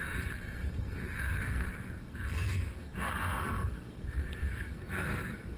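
A motorcycle rider panting hard after a strenuous climb, with short quick breaths about one or two a second and one deeper breath in the middle, over a low steady rumble.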